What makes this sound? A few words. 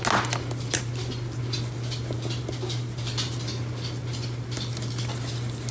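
crayon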